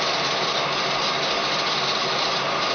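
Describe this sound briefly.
Spinning mule running: a steady clatter and whir from its spindles and moving carriage as it twists yarn.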